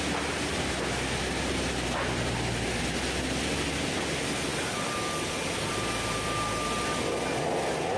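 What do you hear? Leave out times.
Band sawmill machinery running: a steady mechanical din with a low hum.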